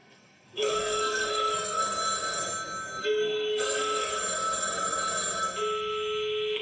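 A telephone ringing: three rings about two and a half seconds apart, starting suddenly about half a second in.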